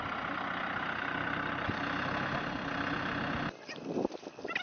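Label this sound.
tractor engine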